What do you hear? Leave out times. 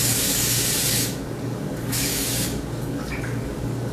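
Aerosol baking spray hissing faintly as it coats a baking pan.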